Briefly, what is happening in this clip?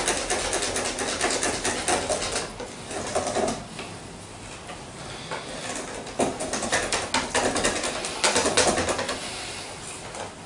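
Wire whisk beating pancake batter in a plastic bowl: a fast, steady clatter of the wires against the bowl and through the batter, with a few short pauses.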